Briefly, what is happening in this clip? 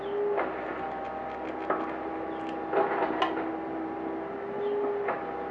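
Red squirrel gnawing a nutshell: several sharp, irregular clicks and cracks.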